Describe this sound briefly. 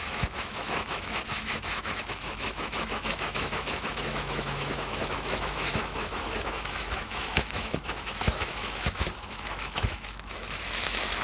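Kitchen scrub sponges squeezed and squished by hand in thick soap foam: wet squelching with dense crackling of the suds.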